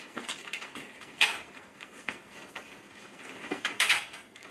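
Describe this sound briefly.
Practice straight swords, steel blades and wooden wasters, clacking against each other as partners trade strikes in a sword drill: a run of sharp, irregular knocks and clinks, each with a short ring.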